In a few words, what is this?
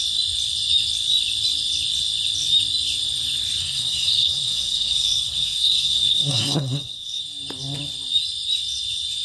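cricket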